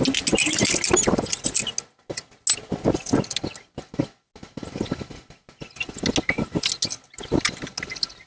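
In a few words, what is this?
power tool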